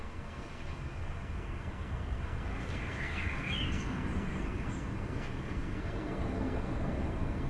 Wiewiórcza, Gdańsk, Poland - landing plane flyover, birdsong
LOM Mikrousi mounted binaurally, into a Tascam DR-100 mk3. An airliner jet landing at the nearby Lech Walesa Airport (GDN).